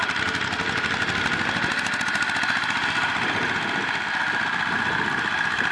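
Kubota ZT120 single-cylinder diesel engine of a two-wheel walking tractor running steadily with a rapid knocking chug while hauling a trailer loaded with rice sacks.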